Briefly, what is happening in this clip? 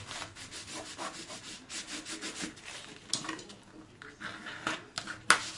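Paper being rubbed and handled at close range as a glued paper envelope is pressed and smoothed: a quick, irregular run of scraping strokes and light crinkles.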